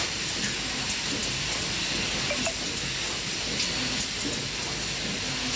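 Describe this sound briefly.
Automatic corner-spout pouch sealing machine running: a steady hiss over a low hum, with occasional light clicks from its pneumatic sealing stations.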